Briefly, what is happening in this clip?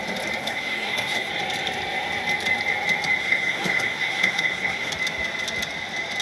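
Large-scale garden-railway model train, an Amtrak locomotive with passenger cars, rolling past. The locomotive's electric motor and gears give a steady whine, with quick light clicks of wheels over rail joints and turnouts.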